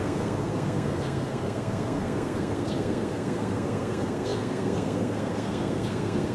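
Outdoor ambience: a steady low rumble with faint, short high chirps of small birds every second or two.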